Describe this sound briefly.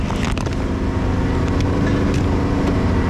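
Plastic bags and bottles crackling and rustling as a gloved hand rummages through rubbish in a metal skip bin.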